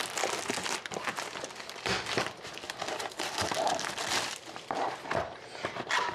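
Clear plastic shrink-wrap being pulled off a sealed trading-card box and crumpled, crinkling and crackling in irregular bursts with small clicks.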